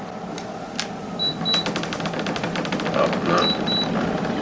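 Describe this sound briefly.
Wall-mounted heat pump indoor unit being switched on by remote: a click, two pairs of short high beeps as the unit takes the signal, a run of rapid ticking.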